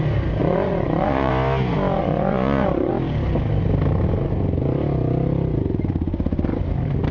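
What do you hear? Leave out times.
Dirt bike engine running hard, its revs rising and falling again and again as the throttle is worked, heard from the rider's helmet.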